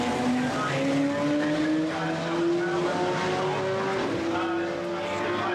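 Race car V8 engines, led by the NASCAR Next Gen Chevrolet Camaro ZL1, accelerating hard with other GT cars close behind. The loudest engine note rises steadily through one long gear.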